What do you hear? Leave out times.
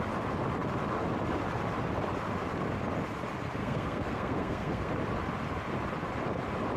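Wind buffeting a microphone mounted outside on the roof of a moving car, with steady road and tyre noise from the car driving along underneath.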